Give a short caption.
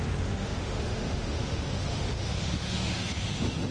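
City street traffic.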